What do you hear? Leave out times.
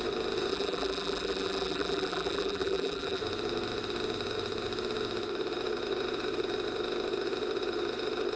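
KTM 50's small two-stroke single-cylinder engine idling steadily, with no revving. The air mixture screw seems to make no difference, which the owner takes for an air leak.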